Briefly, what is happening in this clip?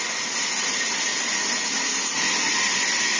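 Sawmill band saw running and cutting mango wood planks.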